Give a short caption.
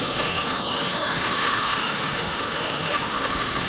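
Horizontal band sawmill running steadily as its blade cuts lengthwise through a log.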